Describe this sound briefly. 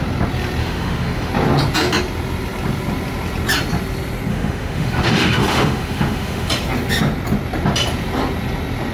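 Kobelco SK200-8 hydraulic excavator's diesel engine running steadily while the boom and bucket are worked.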